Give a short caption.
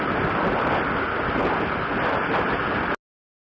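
Loud wind rush and road noise on the built-in microphone of a helmet-mounted SJCam SJ4000 Air action camera while riding a motorcycle.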